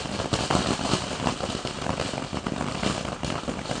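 Spark fountain firework spraying: a steady hiss with many small, irregular crackles.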